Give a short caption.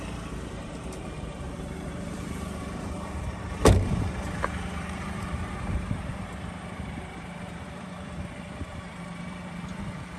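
Supercharged 1988 Mitsubishi Minicab kei truck's engine idling steadily.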